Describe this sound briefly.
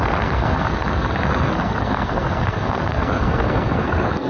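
Steady noise of a large car ferry's engines and machinery heard from the open deck, with wind on the microphone.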